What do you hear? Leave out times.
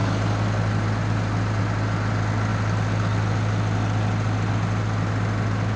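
Heavy diesel truck engine running at a steady idle, a deep even hum.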